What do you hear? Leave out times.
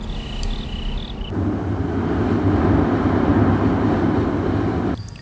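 Crickets chirping in an even pulsing rhythm, as a night ambience.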